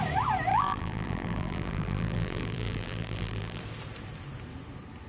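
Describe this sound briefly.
A vehicle engine revving.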